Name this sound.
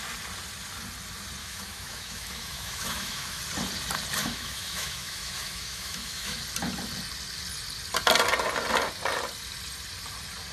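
deep frying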